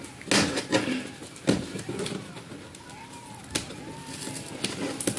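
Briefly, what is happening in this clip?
Cardboard laptop box and its packaging being handled and pried at: scattered clicks and knocks.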